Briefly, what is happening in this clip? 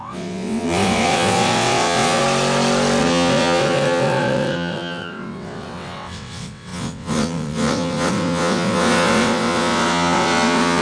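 Car engines revving hard during tyre-spinning burnouts. For about half the time one engine's pitch swings up and down in waves.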